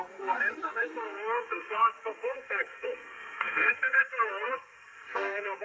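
A voice received over 20-metre single-sideband from an HF transceiver's speaker. It sounds thin and telephone-like over faint band hiss, with a short pause near the end.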